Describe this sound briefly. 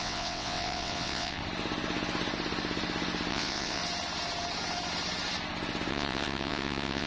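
Homemade engine- or motor-driven circular sawmill running steadily while its large blade rips Jenitri wood into pallet boards.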